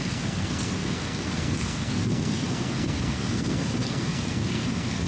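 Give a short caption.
Thunder rumbling almost without a break over steady rain.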